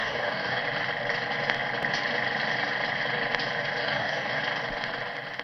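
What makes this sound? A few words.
background noise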